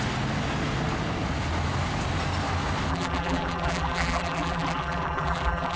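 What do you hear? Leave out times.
Diesel engines of heavy earthmoving machinery, a bulldozer and dump truck, running steadily under work, the engine note shifting a few times.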